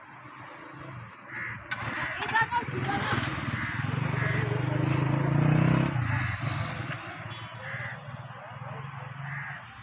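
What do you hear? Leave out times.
Voices talking over the sound of road traffic, heard from inside a moving car.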